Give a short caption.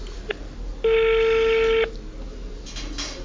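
Telephone ringback tone heard over the line.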